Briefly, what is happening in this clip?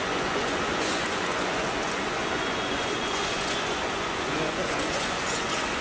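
Steady outdoor traffic and crowd noise.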